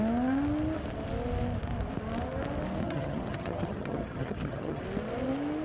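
Boeing 737-800's CFM56-7B turbofan engines running on a wet runway: a loud rumble with a whine that glides up and down in pitch. Scattered sharp ticks of rain run through it.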